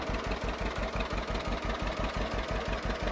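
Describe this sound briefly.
John Deere 630 tractor's two-cylinder engine running steadily at idle, an even, regular beat of firing pulses.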